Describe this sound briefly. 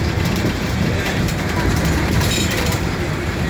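Vehicle ride noise while travelling along a road: a steady rumble of engine, tyres and wind, with frequent rattles and knocks.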